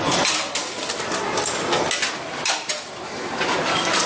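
100-yen coins dropped one at a time into a coin locker's slot to pay the fee, each landing with a sharp metallic clink, about five in all.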